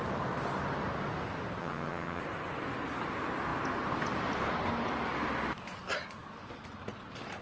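Steady rushing roll of a mini BMX's small tyres on concrete, cutting off about five and a half seconds in. Scattered knocks and clatter follow.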